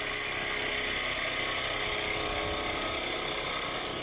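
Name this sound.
wood lathe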